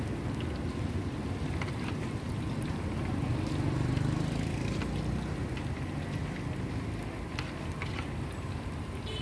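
Busy outdoor street-market background noise: a steady low rumble of motor traffic with scattered small clicks, and an engine tone swelling about three and a half seconds in as a vehicle passes.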